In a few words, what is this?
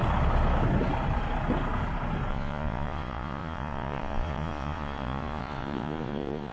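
truck engine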